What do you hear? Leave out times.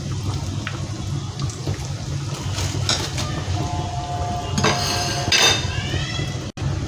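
Breaded potato bites frying in hot oil in a steel wok, a faint steady sizzle, with a wire-mesh skimmer clinking against the pan.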